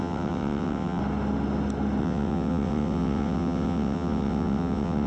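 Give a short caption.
New Holland Boomer 40 compact tractor's 41 hp Mitsubishi diesel running at a steady speed as the tractor drives around, a constant even engine note.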